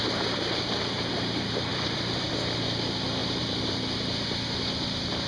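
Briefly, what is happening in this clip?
Water gushing hard out of a large discharge pipe and splashing onto a tarp, a loud steady rush with a steady low machine drone beneath.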